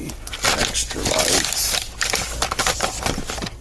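Hands rummaging through a plastic storage bin of tools and supplies: plastic containers and packaging knocking and rustling in a string of short clicks and knocks.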